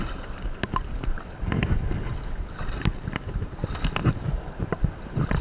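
Hooked summer flounder thrashing at the water's surface as it is pulled in by hand, with sharp irregular splashes over water sloshing around the angler.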